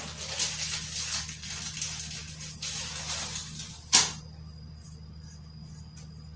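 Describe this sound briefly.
A glass pot lid clanks.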